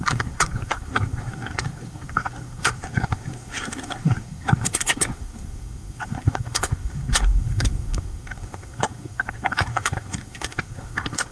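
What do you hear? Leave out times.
Plastic jigsaw pieces of a Ravensburger 3D puzzle ball clicking and tapping as they are handled and pressed into place, in quiet scattered clicks at an uneven pace.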